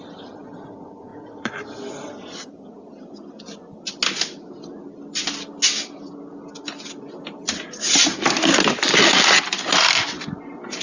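Rummaging among containers on pantry shelves: scattered light knocks and clicks, then, about eight seconds in, a louder stretch of rustling and scraping lasting about two seconds as a plastic tub is taken off the shelf.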